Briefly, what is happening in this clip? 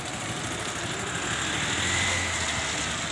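Motorbike engines passing on a road bridge, over the steady rush of a flooded river.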